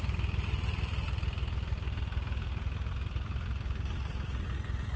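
Farm tractor's diesel engine idling with a steady low throb, growing slightly fainter.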